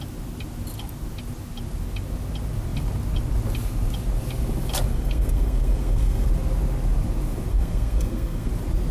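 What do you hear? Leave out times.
Low rumble of a car's engine and tyres heard from inside the cabin while driving slowly.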